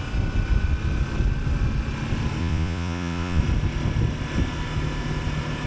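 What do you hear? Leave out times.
Kawasaki Versys-X 300's parallel-twin engine running as the motorcycle is ridden along a road, its pitch slowly rising and falling with throttle and speed, over a dense rumble of wind noise.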